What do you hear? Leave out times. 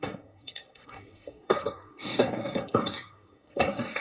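Metal fork scraping and clinking against a ceramic plate in short, irregular strokes as food is gathered up and eaten.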